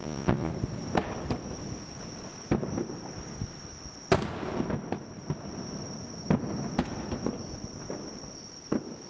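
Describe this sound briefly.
Aerial firework shells bursting during a display.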